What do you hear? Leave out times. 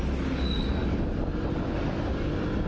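Motorcycle engine running at a steady cruising pace while riding, with wind and road noise on the bike-mounted microphone.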